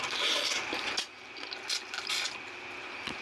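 Close-up eating sounds as a man sucks and chews a shrimp held to his mouth: a short noisy suck about half a second in, then a few sharp mouth smacks, over a faint steady high tone.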